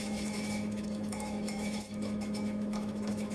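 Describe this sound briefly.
A utensil scraping and clinking against a steel pot while stirring a thick gram-flour and yogurt mixture.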